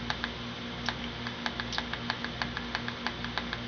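Small tactile push-button on a PWM signal generator module clicking repeatedly, about four quick presses a second, stepping the duty cycle down. A steady low hum runs underneath.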